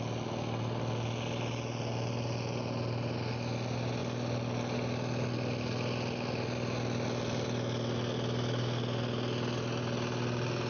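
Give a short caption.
A pulling tractor's diesel engine running hard and steady under load.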